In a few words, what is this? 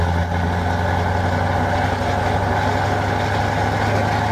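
truck engine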